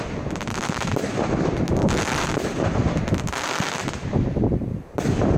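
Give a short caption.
Large-bore firework cake (Epic Fireworks Diablo, 19 shots) firing.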